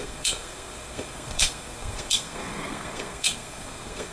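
Four faint, sharp metallic clicks, spaced unevenly over a few seconds, from a Smith & Wesson Mountain Gun revolver's action as the hammer is worked in single action and the cylinder stop snaps into its notch. This is a check of the revolver's timing, which here is virtually perfect.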